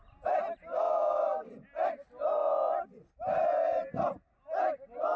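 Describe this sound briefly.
A squad of police recruits shouting drill calls together in unison.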